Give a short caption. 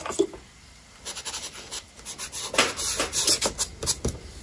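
Colour crayon scratching on paper in short, intermittent strokes.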